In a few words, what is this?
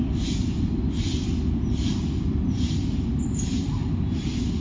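bird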